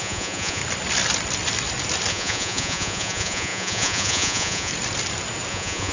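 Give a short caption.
Steady rush of a shallow stream running over rocks, with a few faint clicks and rustles from hands handling chillies and a plastic packet.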